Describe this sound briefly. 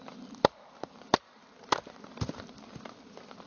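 A Wetterlings bushcraft axe chopping and splitting a log round on a chopping block: a run of sharp knocks.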